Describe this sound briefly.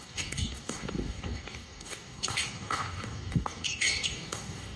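Pickleball rally: paddles striking the hard plastic ball, giving a dozen or so sharp pops at irregular intervals, some with a brief hollow ring. Short high squeaks come between the hits.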